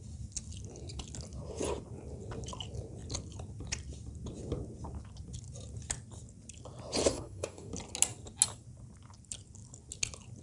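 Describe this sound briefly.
Close-miked eating sounds of rice and fish curry eaten by hand: wet chewing and mouth clicks, with soft squishing of fingers mixing rice and curry on a steel plate.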